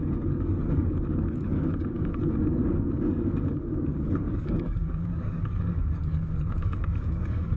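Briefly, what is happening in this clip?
Schempp-Hirth Nimbus 3D glider on its aerotow takeoff roll, heard inside the cockpit: a loud rumble of the wheel running over the runway mixed with airflow over the canopy.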